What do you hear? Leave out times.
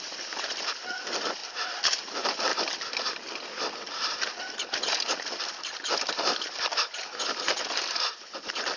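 Crunching, rattling rolling noise of a fast ride down a rough dirt trail: tyres running over dirt, leaves and stones, with clatter from the jolts, the loudness rising and falling with the bumps.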